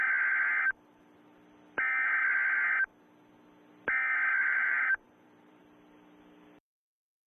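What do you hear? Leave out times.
Emergency Alert System header.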